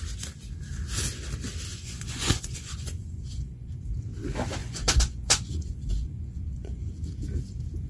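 Gloved hands working at the opened plastic macerator housing and filter basket of a Saniflo Sanicompact toilet: irregular rustling with scattered plastic clicks and a few louder taps, as wadded rag debris is pulled at inside it.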